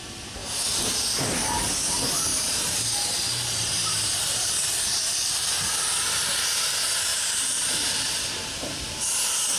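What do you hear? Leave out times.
Steam locomotive hissing loudly as steam blasts from its open cylinder cocks.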